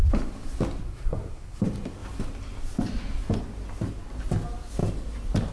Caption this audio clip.
Sound effects > Human sounds and actions
Footsteps ascending the stairs in the library of the Faculty of Arts and Humanities at the University of Porto. Recorded with a Tascam DR-40X."
library, strair